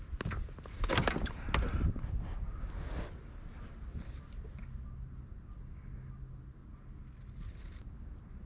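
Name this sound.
wind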